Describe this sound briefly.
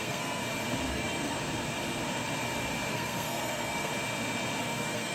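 Ridgid 10-gallon stainless steel wet/dry shop vacuum running steadily with a faint high motor whine.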